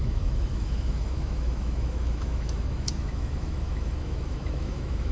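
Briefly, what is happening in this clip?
Car engine and road noise heard from inside the cabin as the car drives slowly.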